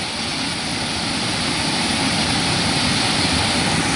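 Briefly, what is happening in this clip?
Small waterfall cascading over rocks: a steady rush of water.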